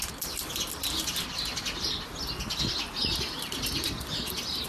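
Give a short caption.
Small birds chirping over and over.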